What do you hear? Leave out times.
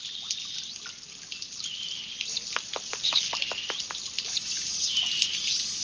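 Small garden fountains trickling into a shallow pond.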